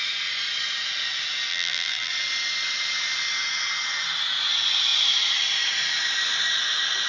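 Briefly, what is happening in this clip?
ESU HO-scale E94 Crocodile model locomotive running, its LokSound V4 decoder playing the recorded sounds of the real E94 electric locomotive through its speakers: a whine over a steady hiss.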